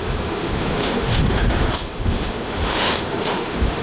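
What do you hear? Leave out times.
Scissors snipping through packing tape and cardboard, with the cardboard rustling and crackling as the box flaps are pulled open: several short, sharp snips and crackles.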